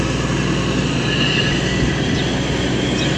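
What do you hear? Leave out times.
Matador Shantui ME210 C-1 crawler excavator's diesel engine running steadily under digging load.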